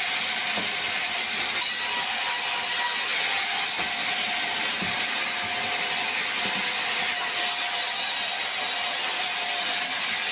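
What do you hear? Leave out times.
Vertical log band saw running and cutting logs.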